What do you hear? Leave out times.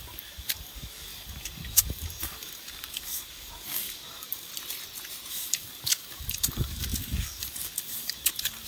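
People eating with their hands: chewing and biting into boiled corn on the cob, with scattered small clicks and a few clusters of low, muffled thumps.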